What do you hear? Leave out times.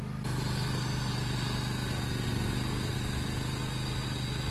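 John Deere garden tractor's engine running steadily while its front-mounted snowblower attachment throws snow.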